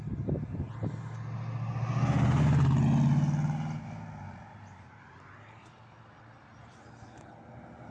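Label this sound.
car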